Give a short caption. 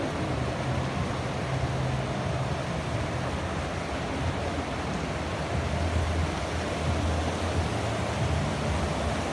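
Steady shopping-mall background noise.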